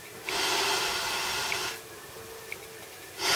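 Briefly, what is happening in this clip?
Air bed being blown up by mouth through its one-way valve.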